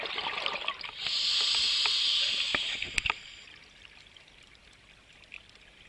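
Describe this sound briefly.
Scuba diver breathing through a regulator underwater.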